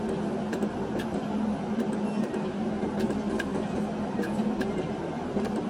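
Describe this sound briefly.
Video slot machine running rapid spins.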